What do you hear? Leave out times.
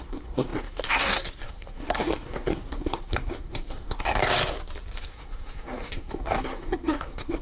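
Crisp, caramelised croissant-waffle (croffle) topped with Nutella and banana crunching as it is bitten and chewed, close to the microphone. There are four loud crunching bites, with continuous crackly chewing between them.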